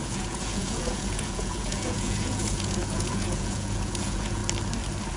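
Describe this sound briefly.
Beef cuts sizzling on a wire-mesh grill over a charcoal fire: a steady sizzle with occasional small sharp crackles.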